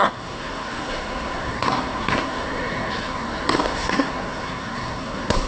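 Dog barking: after a loud short burst right at the start, pairs of brief, fainter barks come about one and a half and three and a half seconds in, and a single one near the end.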